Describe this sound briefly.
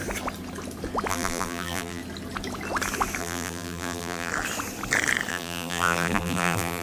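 Liquid pouring and bubbling through laboratory glassware.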